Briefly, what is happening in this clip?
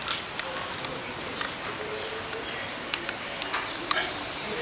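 Insects droning steadily at a high pitch, with a few faint, scattered clicks.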